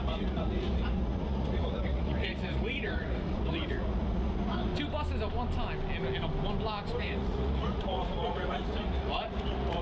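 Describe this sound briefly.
New Flyer D40LF city bus heard from inside while under way: its Cummins ISL diesel and Allison B400R automatic transmission running, the engine note stepping up and down several times. Indistinct voices run over it.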